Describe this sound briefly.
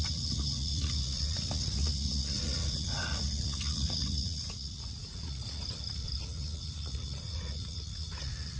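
A steady chorus of night insects keeps up a continuous high chirring.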